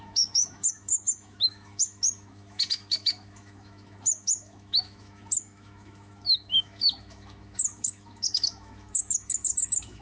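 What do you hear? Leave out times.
A caged male kolibri ninja (purple-throated sunbird) singing without pause: rapid, thin, high chirps and short fast trills one after another.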